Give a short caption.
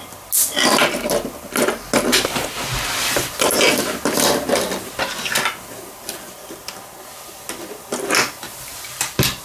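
Plastic K'nex pieces clicking and snapping together as they are assembled by hand, with parts knocking and rattling on a wooden tabletop.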